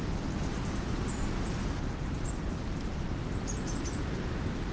bird feeders soundscape at rspb bempton ... xlr sass to zoom h5 ... unattended ... time edited recording ... bird calls ... tree sparrow ... blackbird ... great tit ... blue tit ... goldfinch ... herring gull ... windy ...
Yorkshire and the Humber, England, United Kingdom, 5 December 2021, 09:30